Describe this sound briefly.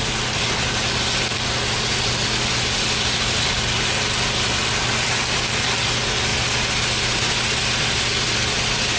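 Diced potatoes frying in steak drippings in a pan, a steady sizzle, with a steady low hum underneath.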